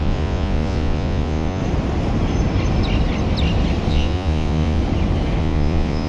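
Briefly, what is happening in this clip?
Outdoor city street ambience.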